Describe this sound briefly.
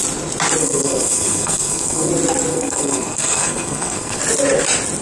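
A metal pizza cutter knocking and scraping against the ridged plates of an electric sandwich grill as the toasted sandwich is cut and lifted out: a handful of sharp clinks and knocks.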